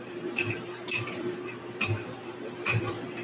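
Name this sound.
rolling pin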